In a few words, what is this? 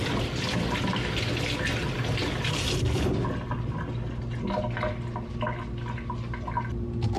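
kitchen faucet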